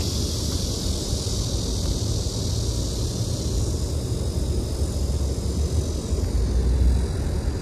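Steady, high-pitched chorus of cicadas buzzing, over a low rumble.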